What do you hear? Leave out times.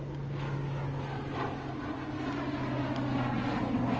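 Propeller aircraft passing overhead.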